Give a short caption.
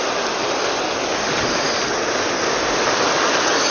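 Steady rush of sea surf washing against a rocky shore, mixed with light wind.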